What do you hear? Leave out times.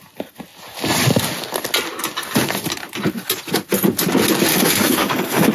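Titanium stovepipe being twisted and pulled off a small titanium tent stove's flue collar.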